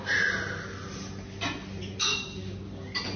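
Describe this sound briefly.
Lounge ambience: a steady low hum under faint background voices, with a few short clinks and knocks.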